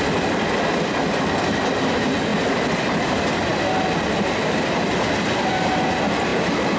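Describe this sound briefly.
Passenger coaches of an Indian express train, hauled by an electric locomotive, running past on the next track: a steady loud rush of wheels and rail clatter.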